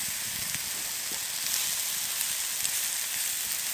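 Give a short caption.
Sliced sausage and mushrooms frying in butter in a thin titanium pan over a campfire. A metal spoon clinks sharply against the pan now and then.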